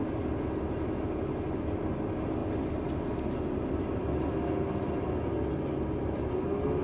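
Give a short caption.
A 2003 Neoplan AN459 articulated bus with a Caterpillar C9 ACERT diesel engine running, heard from on board, with a steady whine over the engine rumble.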